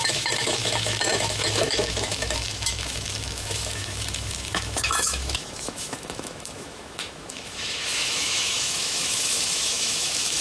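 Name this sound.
frying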